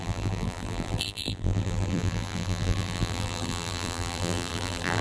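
Wind buffeting the microphone over the engine and road noise of riding along on a motorbike or scooter among other scooters. A brief high-pitched sound cuts in about a second in.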